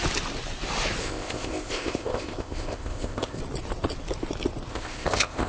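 Close-miked chewing of a soft sweet: wet mouth clicks and lip smacks in a quick irregular patter.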